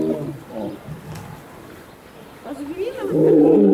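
Lion growling in a squabble in which the dominant male is intimidating a younger lion. One short growl comes at the start, and a longer, louder one builds from about three seconds in.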